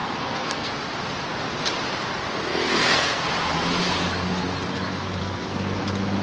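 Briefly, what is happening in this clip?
Steady road traffic noise.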